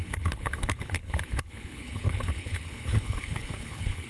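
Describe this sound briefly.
Steady drone of a small jump plane's engine heard inside the cabin, under heavy, uneven rumbling buffeting on the microphone and scattered knocks.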